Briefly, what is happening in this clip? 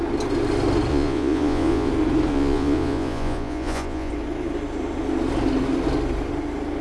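Tractor engine running, heard from inside the cab, with its speed rising and easing off a few times as the front loader works round hay bales. A few sharp clicks and clatters sound over it.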